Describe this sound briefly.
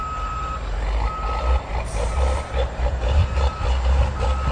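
Caterpillar motor graders' diesel engines running while they push and spread dirt.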